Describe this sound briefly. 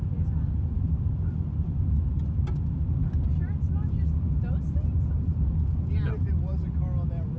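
Steady low rumble of a car running, heard from inside its cabin, with faint voices murmuring at times.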